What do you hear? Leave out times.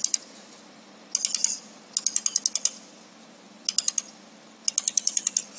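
Pulsed laser welder firing on a stainless steel channel-letter seam.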